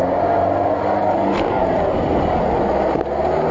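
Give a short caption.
UAZ-469 off-road vehicle's engine running under load as it crawls over rough ground, its revs rising and falling repeatedly.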